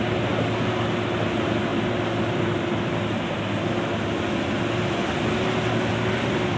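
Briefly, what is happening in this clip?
A vehicle's engine running steadily along a rough dirt road, with a constant hum over tyre and road noise.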